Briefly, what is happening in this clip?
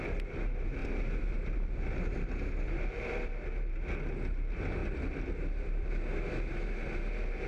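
Street stock race car's engine running hard at racing speed, heard from inside the cockpit, its pitch rising and falling with the throttle through the corners.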